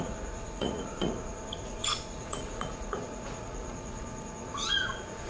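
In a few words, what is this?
kitten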